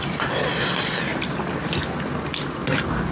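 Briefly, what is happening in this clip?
Fingers mixing rice and chicken curry on steel plates.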